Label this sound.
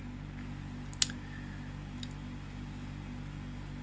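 shaft coupler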